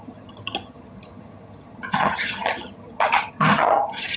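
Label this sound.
packaging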